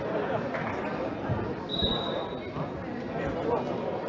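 Futsal ball kicked and bouncing on a sports-hall floor, amid players' shouts and chatter. A short, steady referee's whistle sounds about two seconds in as play restarts.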